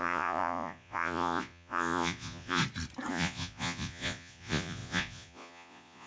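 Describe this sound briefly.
Dog vocalising excitedly.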